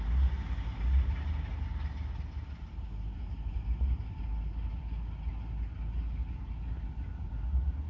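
Distant Sulzer-engined 060-DA (LDE2100) diesel-electric locomotive idling: a low, uneven rumble with a faint steady hum above it.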